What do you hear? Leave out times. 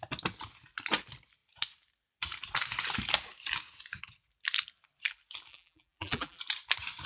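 Rustling and crinkling of product packaging being rummaged through and handled.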